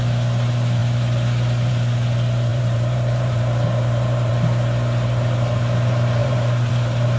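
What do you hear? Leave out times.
LG Twin Wash Mini top-load washing machine running, its motor humming steadily as the drum turns the load of clothes.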